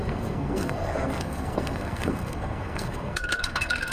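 Steady outdoor background noise, then, a little over three seconds in, a sharp clink followed by a quick run of metallic clinks and ringing as the metal parts of a Vibe X Drive kayak pedal drive are handled.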